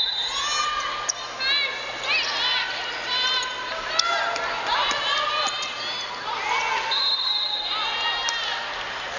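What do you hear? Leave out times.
Basketball game action on a hardwood gym court: the ball being dribbled, with players' voices and brief squeaks in the large hall.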